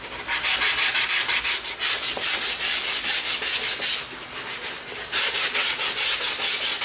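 A 220-grit sanding stick rubbed along the edge of EVA foam in quick back-and-forth strokes, about four or five a second, with a short lull about three and a half seconds in. It is light sanding to smooth slight bandsaw marks off the foam edge.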